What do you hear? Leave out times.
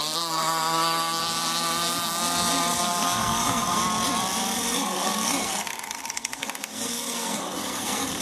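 Engines of radio-controlled racing boats running flat out, their pitch swooping up and down as the boats speed past and turn.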